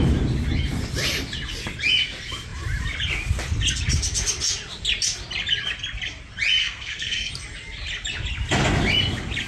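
Budgerigars chirping and chattering, many short high calls scattered and overlapping.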